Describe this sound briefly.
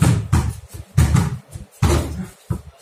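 Several basketballs being dribbled on a paved court, their bounces overlapping in an uneven run of thuds.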